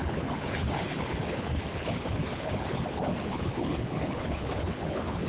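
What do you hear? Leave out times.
A flooded mountain stream of muddy water rushing and tumbling over a stony ledge and across a gravel bed: a steady, even rush of water.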